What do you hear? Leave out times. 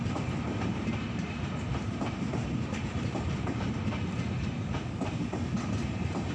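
Passenger train of LHB coaches, hauled by an Indian Railways WAP-class electric locomotive, running past close by along a platform, with a steady rumble and continual clicking of wheels over rail joints.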